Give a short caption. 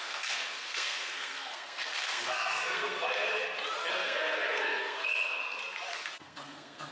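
Ice hockey game in a large arena: sticks and puck knocking on the ice and boards.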